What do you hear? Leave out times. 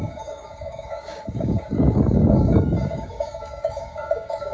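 Bells on a flock of sheep ringing together without a break as the flock walks, a steady jangle of many small bells. Low rumbling bursts come and go over it several times.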